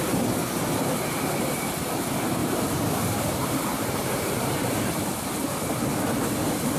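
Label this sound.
pressure washer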